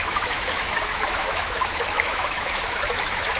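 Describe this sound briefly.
Steady sound of running water, like a babbling stream, with fine trickling detail and an even level throughout.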